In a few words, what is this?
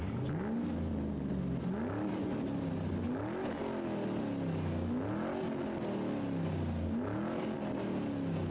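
car engine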